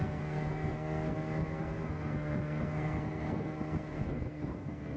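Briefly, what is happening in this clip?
Suzuki DT-40 outboard motor running a skiff under way.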